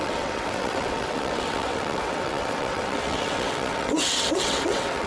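Sleeping Great Dane dreaming, giving three short, soft woofs in its sleep close together about three-quarters of the way in; before that only a low steady background.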